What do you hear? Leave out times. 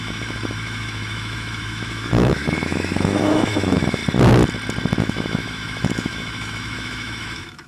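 Motorcycle engine running loud and close to the camera, with several sharp knocks and clatter.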